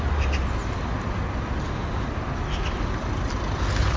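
Outdoor background noise: a steady low rumble with a few faint, short high chirps.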